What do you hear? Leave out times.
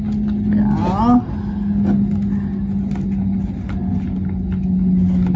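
A woman humming low, long-held notes that change pitch a few times.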